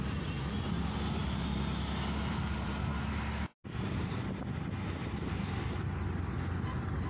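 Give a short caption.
Moving auto-rickshaw.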